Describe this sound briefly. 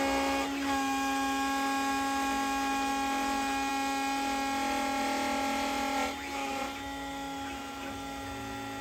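CNC machine spindle milling an aluminium plate with an end mill.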